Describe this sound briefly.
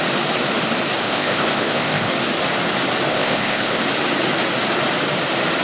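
Steady rushing of running water, an unbroken hiss that holds at one level throughout.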